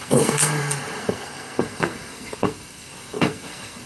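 Handling noises from hands working at a small terrarium: a cluster of rustling and light taps about half a second to half a second in, then about five sharp, irregularly spaced clicks.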